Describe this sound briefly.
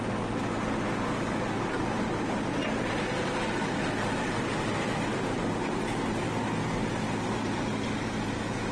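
Car engine idling, heard from inside the cabin as a steady low hum with a faint background rush.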